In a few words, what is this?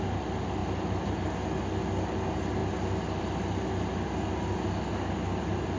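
excavator engine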